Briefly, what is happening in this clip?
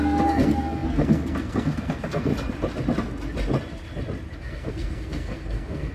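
Vintage passenger coaches of a steam-hauled tourist train rolling past on the rails, wheels clacking over rail joints.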